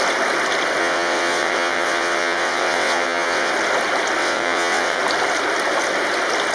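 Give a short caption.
Shallow river flowing over stones: a steady, even sound of running water.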